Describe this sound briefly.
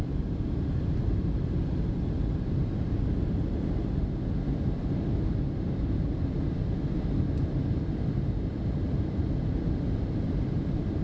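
Boeing 737-700 cabin noise heard from a window seat over the wing: a steady low rumble of the CFM56 turbofan engines mixed with the rush of air past the fuselage in flight.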